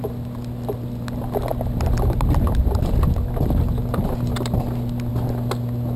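Footsteps on wet ground and handling knocks on a moving camera: irregular light taps and clicks, busier and louder about two seconds in, over a steady low hum.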